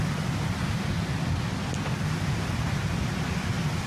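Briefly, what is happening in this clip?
Steady rushing of running water, heaviest in the low end.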